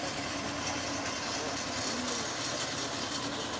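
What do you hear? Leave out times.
Diesel engine of a red farm tractor running steadily at a constant speed, driving a water pump whose intake pipe draws from the flooded canal trench.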